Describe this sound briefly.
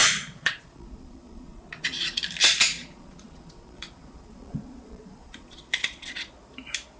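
Hard plastic parts of a model car clicking, knocking and snapping as they are handled and pressed apart and together.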